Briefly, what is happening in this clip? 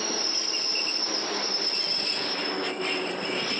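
Koleje Mazowieckie electric multiple unit running into the platform and braking, with a loud high-pitched squeal from brakes and wheels over the rumble of the wheels on the rails.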